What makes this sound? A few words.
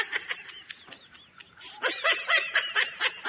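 laughter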